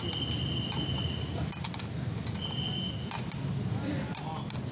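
Wrench clinking on a scooter's rear axle nut as the wheel is tightened on: a few irregular metallic clicks over a steady low hum.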